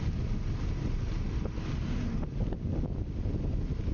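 Heavy wind buffeting the microphone over the steady noise of a vehicle travelling at speed along a highway.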